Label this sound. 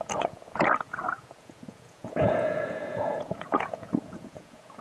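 water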